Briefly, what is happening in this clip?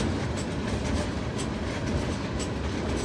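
A freight train of loaded gondola cars rolling past, steel wheels clicking and clattering over the rail joints over a steady rumble.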